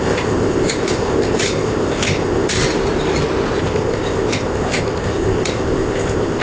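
Small metallic clicks and clinks of a small Phillips screwdriver working the screws out of a laptop's screen bezel, scattered irregularly and loudest a little before the middle, over a steady low hum.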